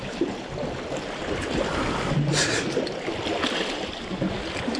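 Wind buffeting the microphone over the wash of sea waves on the shore, with a brief louder hiss about two and a half seconds in.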